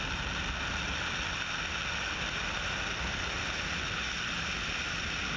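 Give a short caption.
Loud, steady rush of airflow over a camera mounted on the outside of an aerobatic glider in high-speed flight, with no engine.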